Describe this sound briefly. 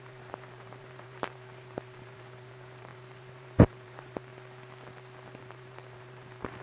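Soundtrack of an old film print running over its countdown leader: a steady hum with scattered clicks and pops from dust and splices.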